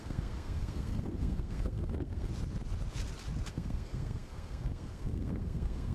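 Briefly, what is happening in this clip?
Bow drill in use for a friction fire.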